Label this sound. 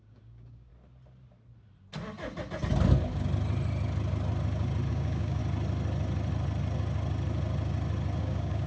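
diesel engine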